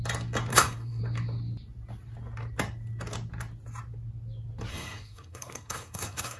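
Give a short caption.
Stainless bolts and nuts clicking against an aluminium solar-panel mounting bracket as they are fitted.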